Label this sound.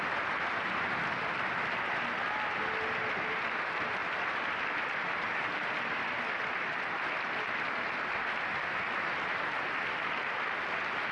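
audience applause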